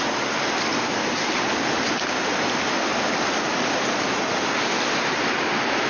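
Steady outdoor ambience: an even, high-pitched insect drone over a low wash of noise, with a couple of faint clicks.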